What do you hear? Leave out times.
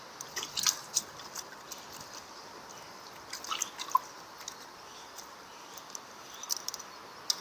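Scattered drips and small splashes of water, with a few light handling clicks, over a steady background hiss.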